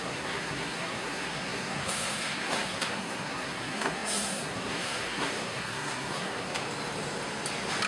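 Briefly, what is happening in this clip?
Steady, loud machinery noise of a dry-cleaning plant.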